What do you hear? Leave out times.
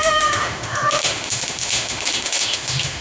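Wood campfire burning.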